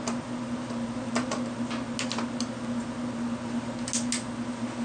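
Scattered sharp clicks of a hand on the Keithley 2001 multimeter's front panel, with two loud clicks close together about four seconds in and another near the end as its push-button power switch is pressed to switch it on. A steady low hum sounds underneath.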